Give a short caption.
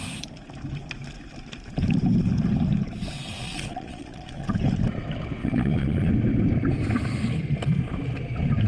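Diver breathing through a regulator underwater: a short airy hiss on each inhalation.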